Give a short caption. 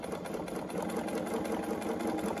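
Bernina B 770 Quilter's Edition sewing machine stitching steadily at speed during free-motion quilting, its needle running in a fast, even rhythm.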